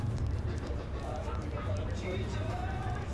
Washington Street, Binghamton, NY - Downtown Binghamton
Late Night Stroll in Downtown Binghamton.
Binghamton, NY, USA, 7 November 2018